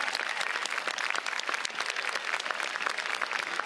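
A large crowd clapping steadily, with scattered voices mixed in.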